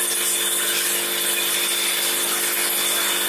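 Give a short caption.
Aquarium running: a steady hum from the tank's pump under a constant bubbling of water from the air stone, with brief pops and splashes now and then.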